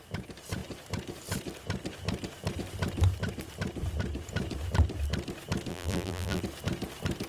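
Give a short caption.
Keene dry washer running.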